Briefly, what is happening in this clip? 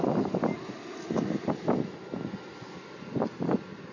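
Steady drone of a propeller aircraft engine passing overhead.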